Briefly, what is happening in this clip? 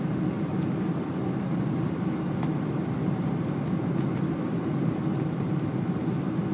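Steady cabin noise of a Boeing 747-400 climbing out after takeoff, heard from a window seat over the wing: the rush of air and the drone of its four Rolls-Royce RB211 engines at climb power.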